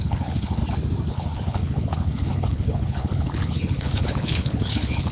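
Small shrimp and fish being shaken and picked out of a bamboo cage trap into an aluminium pot: a rapid low pattering and rattling, with one sharp click about four seconds in.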